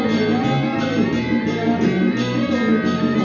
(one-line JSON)
{"title": "Qingshui District, Taichung - Funeral", "date": "2013-05-12 14:37:00", "description": "Traditional funeral ceremony in Taiwan, Zoom H4n + Soundman OKM II", "latitude": "24.27", "longitude": "120.57", "altitude": "12", "timezone": "Asia/Taipei"}